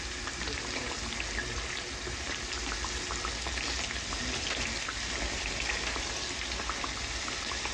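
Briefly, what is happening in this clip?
Hot oil sizzling and crackling faintly around chimichangas deep-frying in a pan, with scattered small pops.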